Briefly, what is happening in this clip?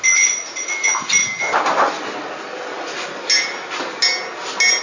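A small wind chime tinkling.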